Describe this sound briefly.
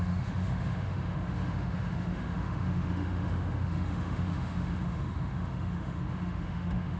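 Steady rain and wind noise, dominated by a constant low rumble with an even hiss above it.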